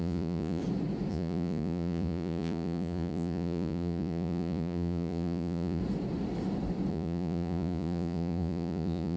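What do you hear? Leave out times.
Steady cabin noise of an Airbus A320 taxiing, its engines giving a constant low hum with a steady droning tone.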